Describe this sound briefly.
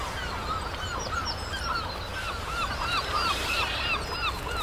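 A flock of birds calling: many short, rapidly repeated calls overlapping one another.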